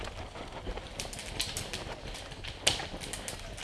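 Irregular sharp clicks and snaps over a faint outdoor hiss, the loudest about three seconds in.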